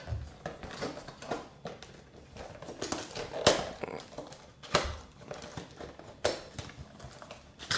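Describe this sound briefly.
Thin cardboard retail box being torn open by hand.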